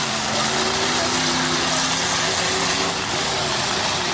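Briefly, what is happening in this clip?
Several demolition-derby car engines revving hard and unevenly, their pitch rising and falling as the cars push and ram one another, over constant loud arena noise.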